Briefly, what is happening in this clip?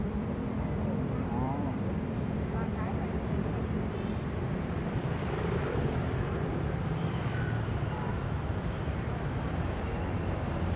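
Steady road traffic noise from a busy city street, mostly motorbikes passing close by, with faint voices underneath.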